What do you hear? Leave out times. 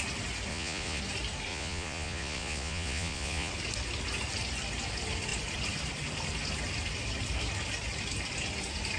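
Steady rushing noise like running water, with a couple of faint sharp clicks.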